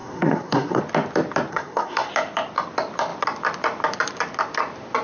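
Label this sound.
spoon and bowl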